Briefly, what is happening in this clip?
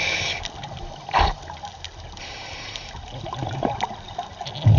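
Underwater recording of scuba regulator exhaust bubbles.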